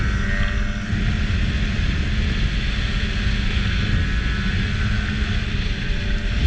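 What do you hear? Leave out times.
Two-stroke Rotax 600 twin of a 2003 Ski-Doo MX Z 600 snowmobile running steadily while riding, its engine note rising and falling slightly with the throttle.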